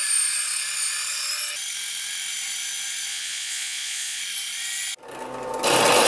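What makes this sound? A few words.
band saw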